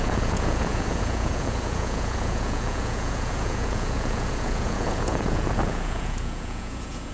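1988 Heil heat pump outdoor unit running iced over: its condenser fan and compressor give a steady low rumble with a rush of air through the fan grille, easing a little from about six and a half seconds in. The unit is stuck out of its defrost cycle, which the owner puts down to a faulty defrost control board.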